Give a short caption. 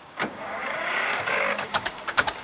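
A vintage tractor engine being started.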